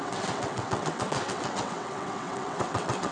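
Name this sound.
knife chopping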